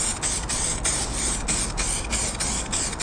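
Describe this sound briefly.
Aerosol spray can of clear lacquer spraying in long hissing bursts, the hiss fluttering rapidly as the can is swept across the grilles.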